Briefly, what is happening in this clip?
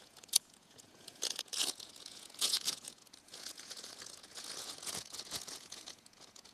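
Sandwich wrapping being crinkled and torn open as a store-bought sub is unwrapped.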